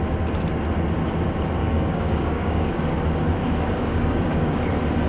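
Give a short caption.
Four EMD GP-series ('Jeep') diesel locomotives running in a steady low drone as they bring a loaded freight train down a steep grade, growing louder as the train draws near.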